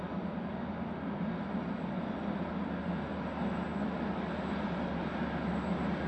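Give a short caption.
Freight train locomotives descending a grade under dynamic braking: a steady mechanical drone with a low hum and faint whining tones, slowly getting louder.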